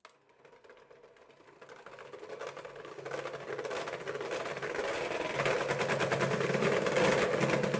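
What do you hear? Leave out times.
Electric hand mixer running, its beaters whirring through thick cake batter.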